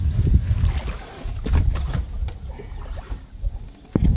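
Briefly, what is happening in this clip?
Water sloshing and splashing, with sharp knocks against the boat, as a musky is handled in the landing net and lifted out over the side, all over a low rumble.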